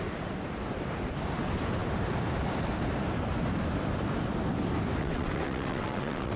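Ocean surf breaking and washing over rocks, a steady rush that grows a little louder about one and a half seconds in, with wind buffeting the microphone.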